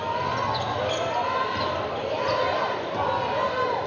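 A basketball being dribbled on a hardwood gym court, with voices carrying through a large hall.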